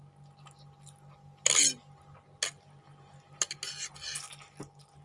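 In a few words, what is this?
noodle slurping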